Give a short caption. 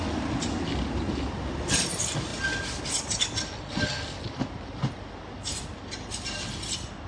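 Class 399 Citylink tram-train running past on the tramway. Its rumble builds as it comes close, with a brief steady whine.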